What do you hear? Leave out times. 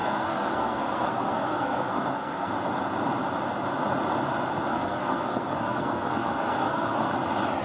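Large ice avalanche cascading down a steep rock face onto a glacier.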